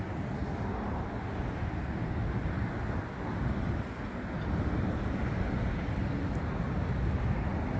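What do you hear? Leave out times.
Steady low outdoor rumble with no clear single source: wind on the microphone mixed with a traffic-like drone.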